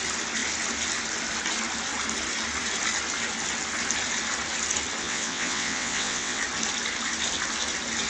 Sound effects > Objects / House appliances
WATRPlmb Samsung Galaxy Smartphone, CU Bathtub Turn On, Filling, Turn Off Nicholas Judy TDC
A bathtub turning on, filling up and turning off.
bathtub, fill, fill-up